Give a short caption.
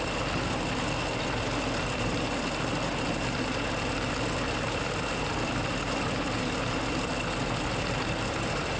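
Engine-driven harvest machinery running steadily under load, with a constant high whine over the engine.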